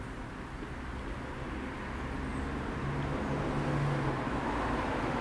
Rednal, Birmingham, UK - Lickey Hills (outside)
Recorded at a bus stop not far from Lickey Hills Country Park with a Zoom H4N.